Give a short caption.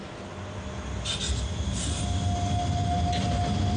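Leoliner NGT6WL low-floor tram rolling past on its rails.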